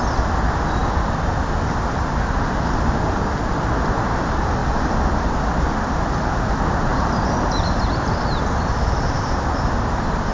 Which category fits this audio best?
Soundscapes > Nature